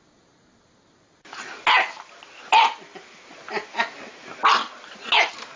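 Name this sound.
dog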